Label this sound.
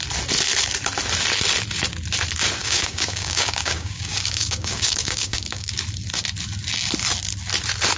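bubble wrap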